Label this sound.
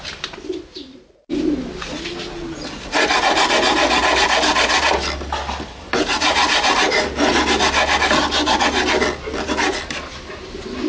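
power tool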